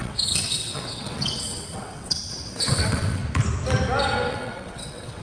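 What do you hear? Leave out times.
Basketball game on a hardwood gym floor: the ball bouncing as it is dribbled, short high sneaker squeaks, and players' indistinct calls, all echoing in the hall.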